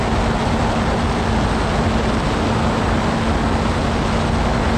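Robinson R66 turbine helicopter in flight: a steady noise of rotor, turbine and rushing air, with a constant low hum running under it.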